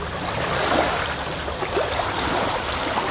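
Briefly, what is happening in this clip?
Steady rushing noise with a low rumble underneath, even throughout.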